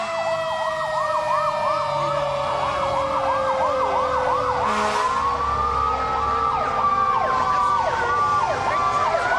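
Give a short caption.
Several sirens wailing at once, overlapping and rising and falling in pitch.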